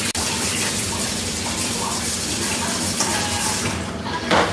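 Steady sizzling hiss of hot cooking oil in a skillet on the stove, heating before the pork chops go in, with a brief louder noise near the end.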